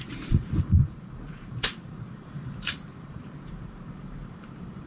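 Small knocks and clicks of a plastic Lego model being handled: three short low knocks in the first second, the loudest near a second in, then two sharp clicks about a second apart.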